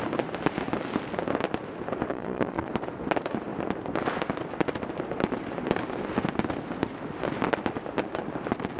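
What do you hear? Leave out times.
Many fireworks and firecrackers going off across a city at once: a dense, unbroken crackle of pops and bangs, with sharper cracks standing out now and then.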